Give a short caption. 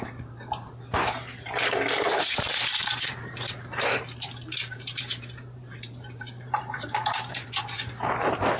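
Water splashing and sloshing, with small clinks and knocks of gear, as a person works in the water beside a swamped boat.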